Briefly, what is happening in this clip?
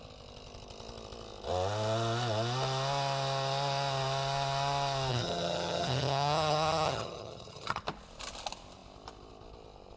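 Two-stroke chainsaw felling a small Chinese tallow tree. It runs in three long stretches at full throttle under load, with the revs dipping briefly between the first two, and drops back to a lower idle between cuts.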